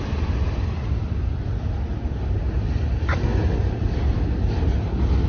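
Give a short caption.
Train rolling past: a steady, heavy rumble with scattered clicks over the rail.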